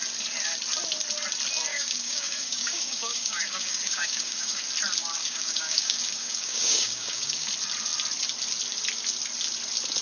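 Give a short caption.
Water from a garden hose running over a gas grill and splashing down onto concrete: a steady, even hiss of falling water.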